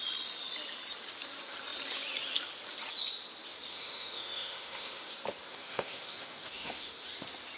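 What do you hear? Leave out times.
Rainforest insects chirring in fast pulsed trills over a steady high-pitched insect hiss.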